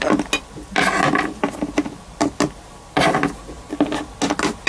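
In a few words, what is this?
plastic toys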